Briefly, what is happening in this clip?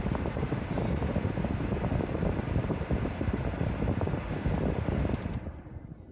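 Wind and road noise in a moving car's cabin, picked up by a phone microphone.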